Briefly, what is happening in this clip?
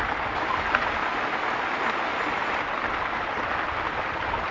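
Steady rushing of a flowing river, with a faint tick or two.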